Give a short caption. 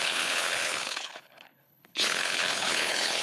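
Cordless reciprocating saw running with its blade driven into the soil, cutting out a bramble root hub.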